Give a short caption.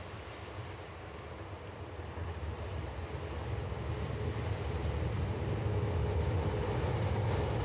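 Double-deck electric commuter train passing along the track.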